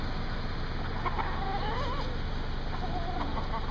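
Chickens clucking, with a few drawn-out wavering calls in the middle and a run of short clucks near the end, over a steady low hum.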